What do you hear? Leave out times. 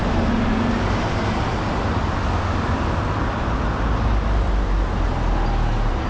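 Road traffic on a busy city road: steady engine and tyre noise that includes heavy vehicles.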